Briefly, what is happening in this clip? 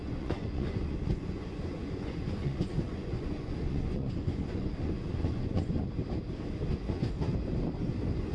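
Passenger express train running along the track: a steady, loud rumble and rattle of wheels on rail, with a few faint clicks from the track.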